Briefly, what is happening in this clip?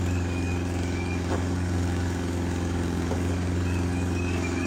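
Schwing SP305 trailer concrete pump running during a hydraulic pressure test. Its engine hums steadily.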